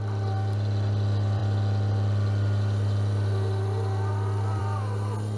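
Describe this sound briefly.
Grapple truck's engine running at a steady, held speed while the knuckleboom loader's grapple picks up brush and swings it onto the truck.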